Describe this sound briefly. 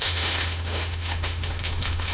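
Crinkling and rustling of trading-card pack wrappers and cards being handled, in irregular bursts, over a steady low hum.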